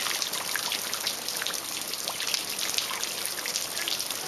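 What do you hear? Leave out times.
Water spraying from a hose-fed inflatable whale wading pool and pattering down as a steady hiss of falling drops, with light splashing.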